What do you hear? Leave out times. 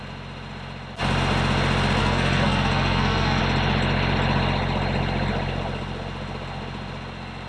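Kioti compact tractor's diesel engine idling steadily.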